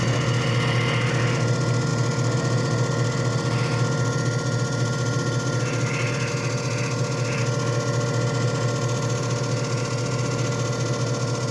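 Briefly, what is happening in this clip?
JFJ Easy Pro disc repair machine running its two-minute repair cycle: the motor turning the disc gives a steady hum with a constant whine over it.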